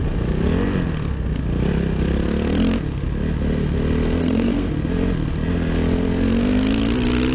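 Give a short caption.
2005 Suzuki RM-Z450's single-cylinder four-stroke engine under way, revving up and easing off again and again as the bike is ridden.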